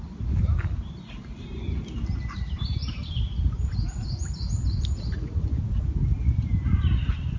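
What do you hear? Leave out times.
Small wild birds singing.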